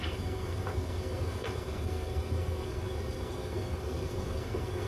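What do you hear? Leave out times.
Dry-erase marker writing on a whiteboard.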